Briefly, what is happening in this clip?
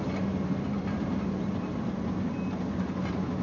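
Wirtgen W 210 i cold milling machine running steadily: a loud, even diesel drone with some mechanical rattle, its conveyor belt running.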